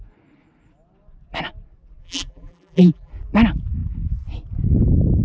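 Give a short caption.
Footsteps and brush rustling of someone walking through scrubland, with irregular low thumps on the microphone.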